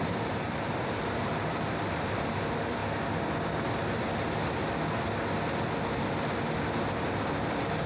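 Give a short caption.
Steady rush of industrial site noise and distant heavy machinery running.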